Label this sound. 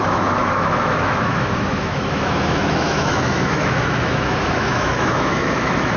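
road traffic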